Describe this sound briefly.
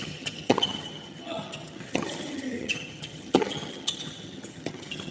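Tennis rally on an indoor hard court: a serve.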